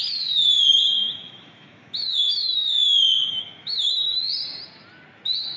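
Four loud, shrill whistle blasts about two seconds apart. Each starts sharply and slides a little down in pitch before holding. This is a pigeon keeper whistling to his flock in flight.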